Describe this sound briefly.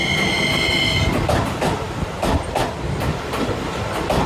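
Keisei electric train pulling away.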